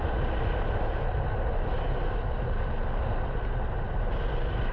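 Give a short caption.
A 13 hp four-stroke rental kart engine running hard, heard onboard; its note rises and falls with the throttle.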